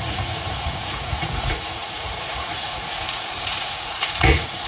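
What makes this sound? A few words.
frying food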